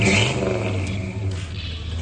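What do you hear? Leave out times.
Classic American car engines revving through their exhausts over a rumbling idle.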